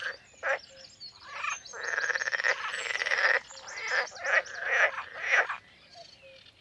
Saint-Omer, France - Étang du Romelaëre - Clairmarais
Étang du Romelaëre - Clairmarais (Pas-de-Calais)
Ambiance matinale
ZOOM H6 + Neumann KM184
Hauts-de-France, France métropolitaine, France, 23 May, 05:30